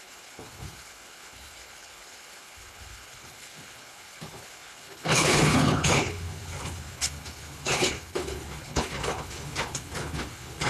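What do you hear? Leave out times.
Onions and tomatoes sizzling gently in a frying pan.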